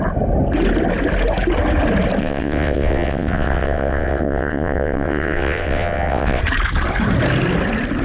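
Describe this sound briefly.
Muffled underwater rush and gurgle of moving water and bubbles heard through a submerged camera, with a continuous low drone that wavers in pitch.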